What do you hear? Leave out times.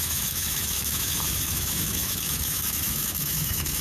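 Heavy rain falling steadily onto flooded ground and standing water, an even hiss with a low rumble underneath and no break.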